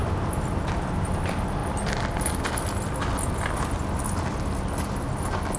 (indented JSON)
{
  "title": "Tallinn, Harju - little bells",
  "date": "2011-07-11 04:55:00",
  "description": "the exhausted traveler, on his descent to the south, rests for a moment on the bench and listens to the sound of this early morning",
  "latitude": "59.44",
  "longitude": "24.74",
  "altitude": "31",
  "timezone": "Europe/Tallinn"
}